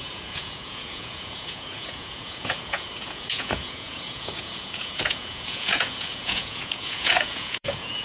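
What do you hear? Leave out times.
Insects droning steadily in a high tone.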